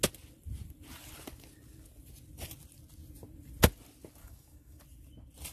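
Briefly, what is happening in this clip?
A mattock striking hard, dry soil.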